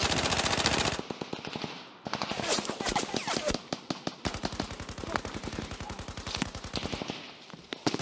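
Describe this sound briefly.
Heavy automatic gunfire.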